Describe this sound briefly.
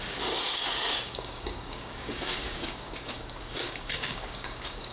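Close-up eating sounds: a person biting and chewing mouthfuls of fish pie mash and lettuce salad, with the fork clicking and scraping on the plate.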